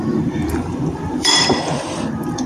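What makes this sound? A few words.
utensil on bowl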